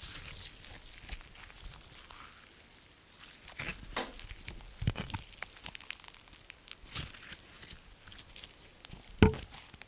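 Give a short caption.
Gold leaf crinkling and tearing as it is kneaded into clear moonstone slime by hand, close to the microphone.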